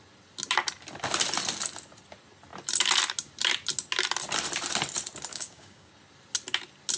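Hard cocoa butter wafers dropped by hand into a plastic measuring jug, clicking and clattering against each other and the plastic in three bursts of rapid clicks.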